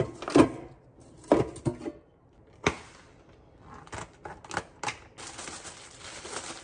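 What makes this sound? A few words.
food container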